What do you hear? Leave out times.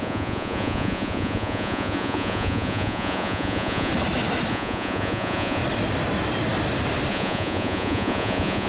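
A long freight train's double-stack container well cars rolling past close by. The steel wheels make a steady, loud noise on the rail that does not let up.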